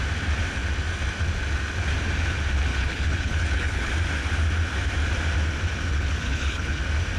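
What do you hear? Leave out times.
Yamaha Fazer 250's air-cooled single-cylinder engine running steadily while the motorcycle cruises along a road, under heavy wind rumble buffeting the on-bike camera microphone.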